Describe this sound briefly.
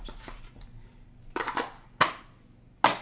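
Hands handling a cardboard trading-card box and a stack of cards on a table: light rustling and small clicks.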